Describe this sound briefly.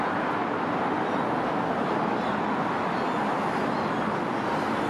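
Steady road traffic noise from passing cars in a city.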